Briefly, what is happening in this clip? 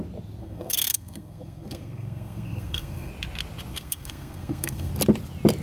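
A hand ratchet wrench working on the cap of an outboard's hydraulic tilt/trim cylinder: short bursts of fast ratchet clicking.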